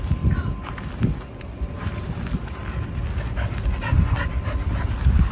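A dog panting, over a steady low rumble.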